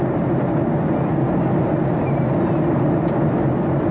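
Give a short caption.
Steady jet engine and airflow noise inside the cabin of a Boeing 737-800 in flight, heard from a window seat beside its CFM56-7B turbofan engine.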